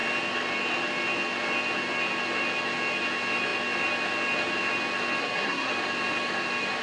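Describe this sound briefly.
Metal lathe running with its chuck spinning: a steady gear whine of several fixed tones over a running hum. It gets briefly louder.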